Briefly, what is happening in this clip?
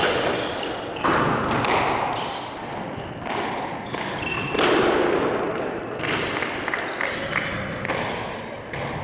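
Squash rally: the ball struck hard by the rackets and thudding off the court walls in a quick irregular run of sharp hits.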